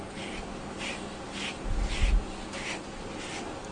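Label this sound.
brush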